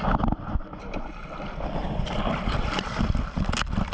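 Lake water sloshing and splashing close to the microphone as someone wades through it, with low rumbling wind buffeting and a few sharp splash cracks.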